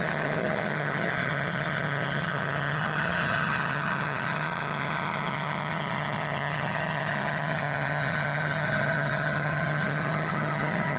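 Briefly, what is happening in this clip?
Engine sound from a 1:4-scale radio-controlled Peterbilt truck.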